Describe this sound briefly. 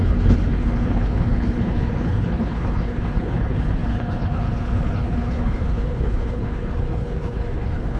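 Street traffic below the rooftop: a steady hum of vehicle engines.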